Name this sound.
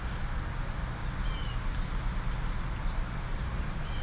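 bird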